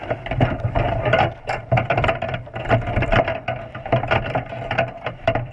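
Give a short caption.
Underwater knocking and rattling of a wire crab trap as a seal shoves against it and tugs at the bait inside, many irregular sharp knocks over a steady low hum.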